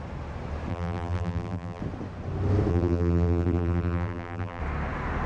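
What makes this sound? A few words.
vehicle engine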